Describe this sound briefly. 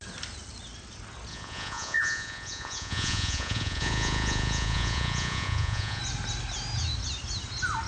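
Several small birds chirping and calling, with quick high twittering chirps and a few sharper upward-sliding calls.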